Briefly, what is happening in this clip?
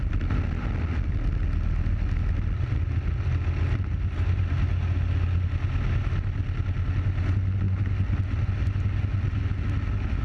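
Briggs & Stratton Animal single-cylinder four-stroke kart engine running steadily at racing speed, heard onboard the kart.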